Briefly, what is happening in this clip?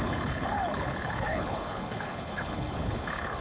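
Wind rumbling on the camcorder microphone.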